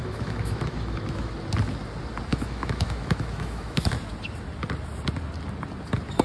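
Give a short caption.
Tennis ball struck by a racket against a concrete practice wall: irregular sharp pops of the strings, the ball hitting the wall and bouncing on the hard court.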